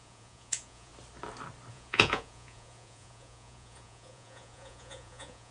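A few sharp clicks and light knocks from handling fly-tying tools and materials at the vise. The loudest is a short cluster of clicks about two seconds in, followed by only faint small ticks.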